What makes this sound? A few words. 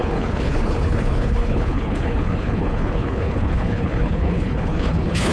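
truck engine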